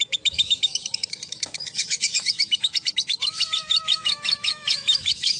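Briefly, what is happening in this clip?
Male Fischer's lovebird 'ngekek': a long run of rapid, high, sharp chirps with very short gaps between them.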